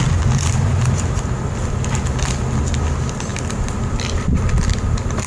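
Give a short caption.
Small clear plastic bag crinkling and crackling as hands work it open to pull out a spare pair of shoelaces.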